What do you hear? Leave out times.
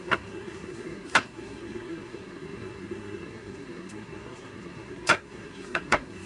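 A cleaver chopping roast pork on a chopping board.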